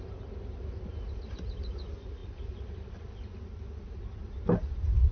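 Honeybees buzzing faintly around an open hive over a low steady rumble. About three-quarters of the way through, one sharp knock as the wooden hive's top board is handled.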